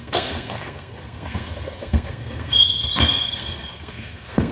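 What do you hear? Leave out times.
A cardboard shipping box being opened by hand: packing tape pulled off the flaps.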